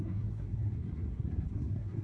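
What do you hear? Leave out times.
Steady low rumble of a Boeing 777-200's engines and the airflow, heard inside the cabin on final approach to landing.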